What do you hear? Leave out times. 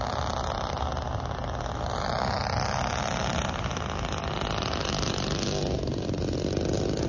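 Twin engines of a large radio-controlled model C-47 on landing approach. Their pitch rises as the plane nears.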